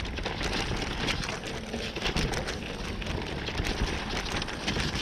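Mountain bike riding fast down a dirt singletrack: tyres rolling and crackling over the ground, with a dense, continuous rattle of clicks and knocks from the bike over the bumps.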